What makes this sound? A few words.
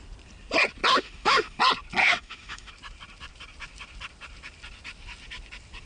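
dog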